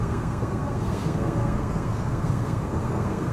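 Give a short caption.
Régiolis bimode multiple unit (B 84500 series) running along the line on diesel power, a steady engine and wheel-on-rail rumble heard on board, with a few short high clicks scattered through it.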